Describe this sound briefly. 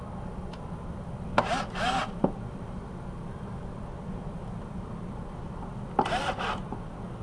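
Plastic wheel-well liner being handled and scraped as it is fitted back into place.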